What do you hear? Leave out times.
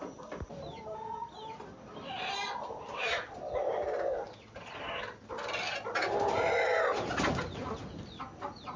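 Chickens clucking and calling throughout.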